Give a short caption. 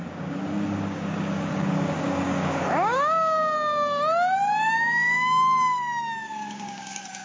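Fire engine coming closer with its diesel engine rumbling.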